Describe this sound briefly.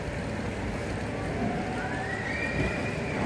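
Steel roller coaster train rumbling along its track.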